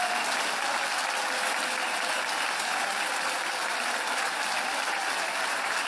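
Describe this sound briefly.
Large audience applauding steadily, a dense, even wash of many hands clapping.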